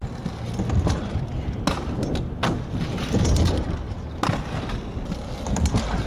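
Stunt scooter being ridden: wheels rolling on hard ground with several sharp impacts. The loudest impacts come about one and a half seconds in and again about four seconds in.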